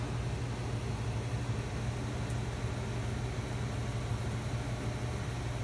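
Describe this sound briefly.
1962 RCA Whirlpool 8500 BTU window air conditioner running on high cool: a steady rush of air from the blower over a constant low hum.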